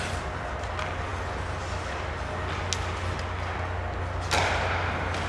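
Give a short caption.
Ice hockey play: skates scraping the ice and a string of sharp knocks from sticks and puck.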